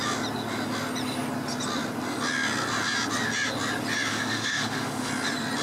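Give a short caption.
A flock of blackbirds calling all around.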